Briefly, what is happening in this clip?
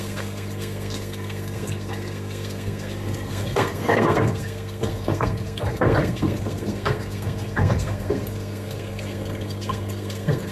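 Pliers crimping and snapping off leftover plastic from the cut edge of an IBC tote's top, with scattered clicks and cracks.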